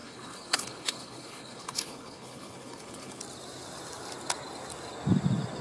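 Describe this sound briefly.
Crickets and other insects chirping steadily.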